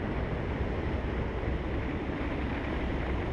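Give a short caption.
Steady wind rushing over the microphone of a camera mounted on a hang glider's wing as it glides low over the surf and down toward the beach to land.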